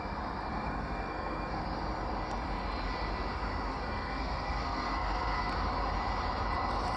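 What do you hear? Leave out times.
Boeing 757 freighter's two jet engines running as it taxis and lines up on the runway, with a steady high whine over the jet noise.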